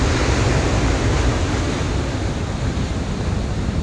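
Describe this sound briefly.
Sea surf breaking and washing against a concrete breakwater, a steady rush of water.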